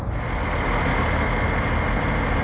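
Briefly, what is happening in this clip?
Diesel semi-truck engines idling with a steady low rumble.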